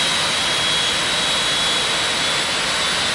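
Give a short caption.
Jet car's turbine engine running at the starting line: loud.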